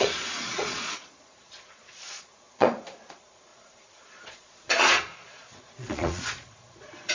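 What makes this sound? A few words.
spray can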